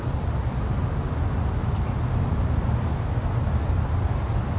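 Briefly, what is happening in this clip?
Pond-side outdoor ambience: a steady low rumble, with faint, scattered high chirps and ticks over it.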